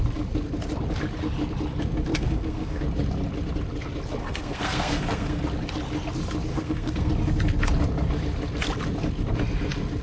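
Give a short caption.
Boat engine running with a steady, even hum under wind and sea noise.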